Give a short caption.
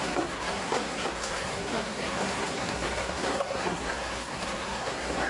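Steady rain falling on a corrugated metal roof: an even hiss full of fine patter.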